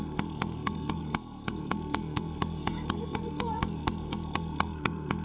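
A Yamaha PW50's small two-stroke single-cylinder engine idling steadily just after a kick start, with an even, rapid pulse. There is a brief dip in level about one and a half seconds in.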